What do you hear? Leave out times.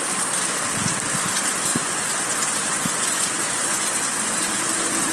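Steady rushing noise of heavy rain and fast-flowing floodwater.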